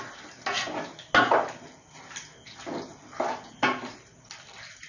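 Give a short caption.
Chunks of cooked tapioca dropped into a pot of simmering curry, with a few knocks, over a steady bubbling hiss.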